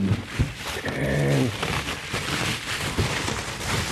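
Bubble wrap and plastic packaging crinkling and rustling as it is pulled off a steel plate and the plate shifts in its cardboard box. A brief low voice-like sound about a second in.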